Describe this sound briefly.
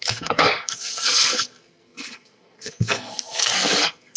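Foil trading-card packs being cut open with scissors and their wrappers crinkled and handled, in a run of short, irregular crackling snips and rustles. A faint steady hum sits underneath.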